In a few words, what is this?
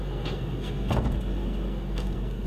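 car engine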